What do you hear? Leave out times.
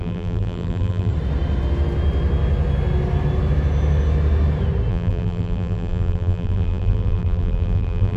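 Mercedes-Benz O405NH city bus heard from inside the cabin while driving: a low engine rumble under a driveline whine.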